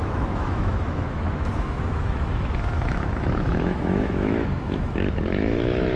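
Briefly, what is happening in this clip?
Steady wind rumble on the microphone of a moving bicycle.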